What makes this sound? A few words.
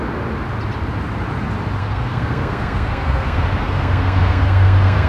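traffic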